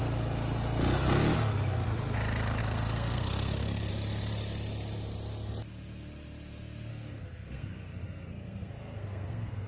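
2009 Polaris Sportsman 550 XP ATV's single-cylinder engine running. It briefly gets louder about a second in, drops suddenly in level a little past halfway, and then builds again with a pulsing note near the end.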